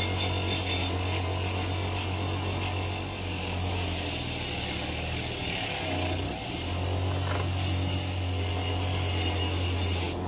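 An electric tool motor running with a steady low hum that wavers briefly about halfway through.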